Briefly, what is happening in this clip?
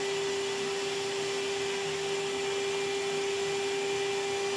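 Electric vacuum cleaner running steadily: a constant motor hum with a fixed whine over the rush of air.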